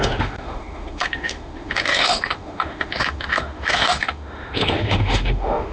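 A semi-automatic shotgun and its cartridges being handled between rounds: a run of light, irregular clicks and clacks.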